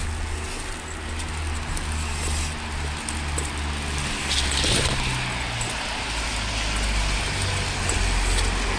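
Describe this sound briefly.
A car passing on a wet street.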